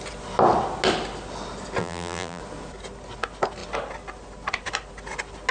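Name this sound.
laser cutter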